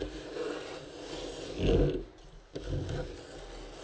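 Handling noise: scraping and rubbing against the microphone or the microscope, with two heavier bumps about two and three seconds in.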